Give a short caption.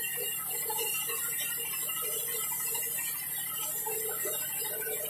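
Large sawmill band saw running steadily as it rips a mahogany plank, a constant high hiss over a low mechanical hum.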